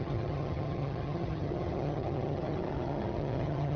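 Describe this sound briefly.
Mercedes-Benz O405 GN2 articulated bus's diesel engine and ZF automatic transmission heard from inside the passenger compartment while driving.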